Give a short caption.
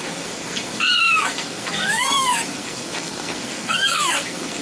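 Kittens about twelve days old mewing.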